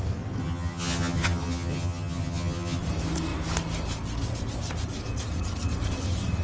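Hands rubbing and massaging a back slick with lather, a continuous wet rubbing with many small clicks and crackles from the foam on the skin.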